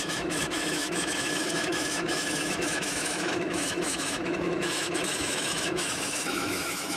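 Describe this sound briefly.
Elm vase being hand-sanded while it spins on a wood lathe: a steady rubbing hiss of abrasive on the wood over the hum of the lathe.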